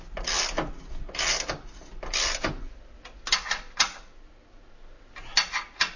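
Ratchet wrench being worked to tighten bolts, clicking in four long strokes about a second apart, then shorter quick clicks near the end as the bolts snug up tight.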